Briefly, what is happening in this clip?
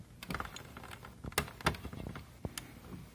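Scattered small clicks and handling rustles as a test-lead ground clip is fitted onto a radio's speaker output terminal.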